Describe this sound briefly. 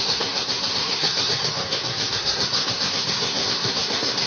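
Steam locomotive whistle.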